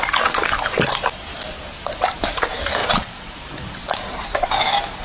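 A bully-type dog chewing pieces of fruit, with a run of irregular wet crunches as it bites.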